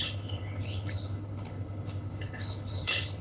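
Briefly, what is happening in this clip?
Spoon and fork scraping and clinking on a plate as rice is eaten.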